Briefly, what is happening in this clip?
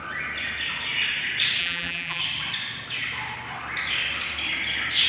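Budgerigar chicks chirping and squawking in a rapid, scratchy string of calls.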